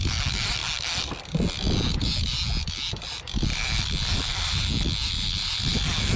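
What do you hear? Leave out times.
A trolling reel being cranked in on a hooked fish, its mechanism clicking, over a constant low rushing noise.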